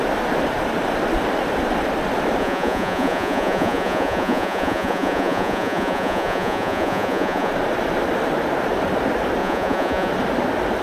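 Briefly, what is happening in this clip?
Steady rush of a flowing stream's current, an even hiss with no breaks.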